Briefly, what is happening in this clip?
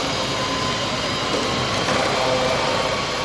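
Wheeled trolley being pushed across a hard hall floor, a steady rolling rumble. Under it runs the faint, slightly wavering whine of the RC model Airbus A310's motors.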